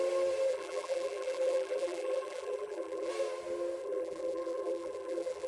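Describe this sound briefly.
Steam locomotive whistle sounding a chord of several notes at once over the rumble of the moving train.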